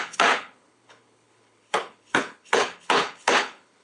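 Rubber mallet knocking a new wooden rocker onto the legs of a rocking chair, seating it for a test fit: two strikes, a short pause, then five more in quick succession.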